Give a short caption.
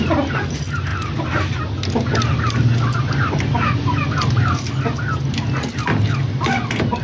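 Caged chickens clucking busily and continuously, with a few sharp metallic clicks as the wire-mesh cage door's latch is worked. A steady low hum sits underneath.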